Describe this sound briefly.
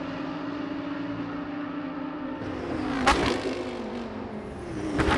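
Lamborghini Huracán GT3 race cars' 5.2-litre V10 engines at racing speed.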